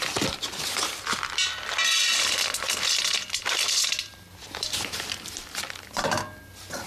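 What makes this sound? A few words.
food packet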